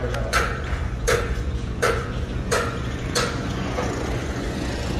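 Footsteps of sneakers walking on a packed dirt floor, six even steps about 0.7 s apart, over a low steady hum.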